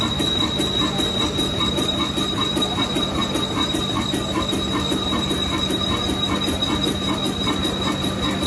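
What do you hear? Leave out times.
Large stationary engine running steadily.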